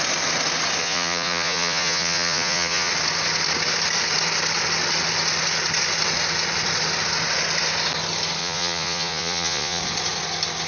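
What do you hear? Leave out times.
A half-feed paddy combine harvester with a rear binder running while harvesting: a steady engine drone under a broad mechanical din.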